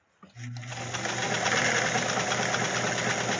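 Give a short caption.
Singer Facilita electric sewing machine running steadily, stitching a seam through knitted fabric.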